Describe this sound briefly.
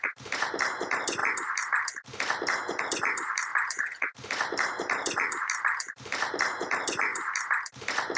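An audience clapping, a dense run of many hand claps.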